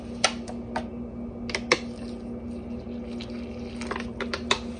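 Kitchen handling sounds while water is added to flour and cornmeal in a ceramic bowl: a few sharp, light clicks and taps in small clusters, over a steady low hum.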